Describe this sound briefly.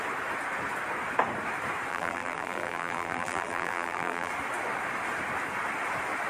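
Steady rushing noise at a building fire, with scattered short distant shouts.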